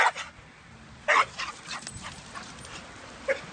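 A dog barking in short single barks: two near the start, one about a second in, and two fainter ones near the end.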